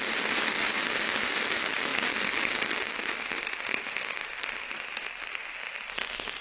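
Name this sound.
hot knife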